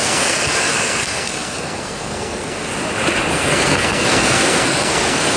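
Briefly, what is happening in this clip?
Baltic Sea surf breaking and washing up a sandy beach: a steady rushing that swells and ebbs as the waves come in.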